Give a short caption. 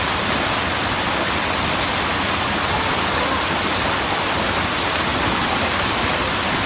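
Steady rush of water gushing at full flow from the outlet of a motor-driven inclined-shaft axial-flow water pump.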